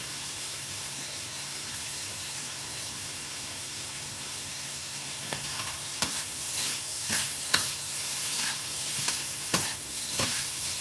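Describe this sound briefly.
Shredded cabbage and carrot sizzling in a hot wok, with a metal ladle scraping and knocking against the wok as the stir-fry is stirred.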